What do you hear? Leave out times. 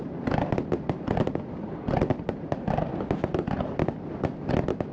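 Fireworks display.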